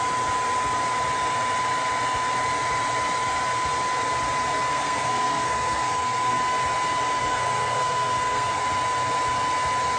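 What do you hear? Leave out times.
Hand-held hair dryer blowing steadily to dry the spray put on to hold a lace wig, its motor whine a steady tone over the rush of air.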